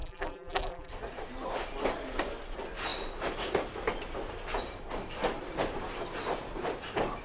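Lehigh Gorge Scenic Railway passenger train rolling along, its wheels clattering in a steady run of irregular clicks and knocks over the rail joints, with a low rumble underneath. A brief high wheel squeal comes about three seconds in.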